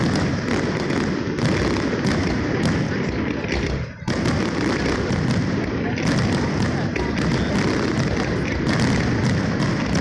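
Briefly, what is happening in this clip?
Aerial fireworks display in a dense barrage: shell bursts and crackling follow one another so fast that they run together into one continuous loud din.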